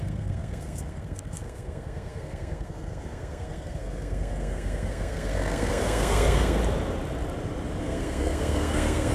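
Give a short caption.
Slow, jammed road traffic heard from among the vehicles.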